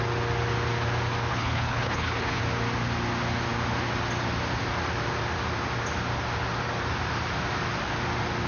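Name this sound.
vehicle engine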